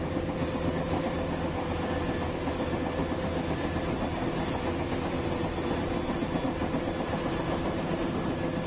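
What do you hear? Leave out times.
Running sound heard inside a motor car of a Tokyu 8500 series electric train travelling steadily: a continuous traction-motor hum and wheel-on-rail rumble, with a few sharper rail clicks.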